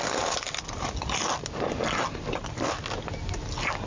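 Close-miked crunching and chewing of crisp fried food: a quick, irregular run of crackly crunches as the bite is chewed.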